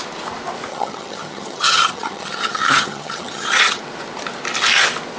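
Silver-skin membrane being pried up and peeled by hand off the back of a raw rack of pork ribs: a series of short, sharp peeling and scraping sounds, about five in all, roughly a second apart.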